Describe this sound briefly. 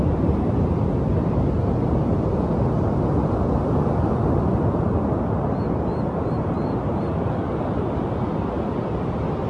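Ocean surf washing steadily on the beach, with a few faint bird calls over it.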